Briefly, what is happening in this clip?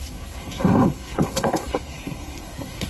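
Kitchen clatter.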